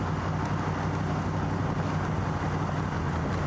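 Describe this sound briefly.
Cobra replica's V8 engine running at road speed, with heavy wind rush over the open cockpit.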